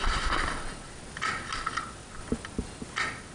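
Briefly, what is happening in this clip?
Footsteps crunching over rubble and broken plaster on a concrete floor: irregular gritty crunches and clicks.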